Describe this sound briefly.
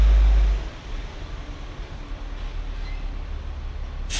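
Traffic on a wet city street.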